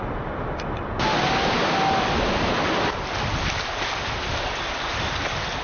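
Water rushing down a monsoon-swollen waterfall as a steady, loud roar. The character of the noise changes abruptly about a second in and again about three seconds in.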